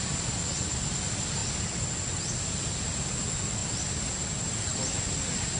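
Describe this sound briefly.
Forest ambience.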